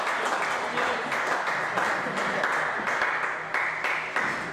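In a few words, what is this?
applause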